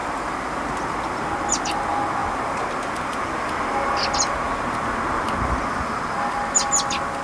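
Juvenile blackbird giving short, high begging cheeps: one about one and a half seconds in, a pair about halfway, and a quick run of three near the end, over a steady background hiss.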